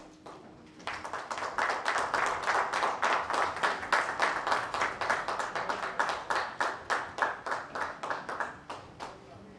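A congregation clapping in time, about four to five claps a second. The clapping starts about a second in and fades out near the end.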